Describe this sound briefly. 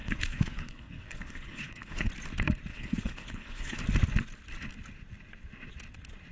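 Mountain bike (Commencal Meta SX2) riding fast down a dirt and gravel trail: steady tyre noise over hardpack with frequent clattering knocks from the bike over bumps.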